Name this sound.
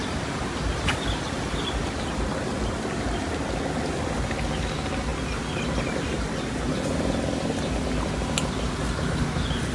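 outdoor ambience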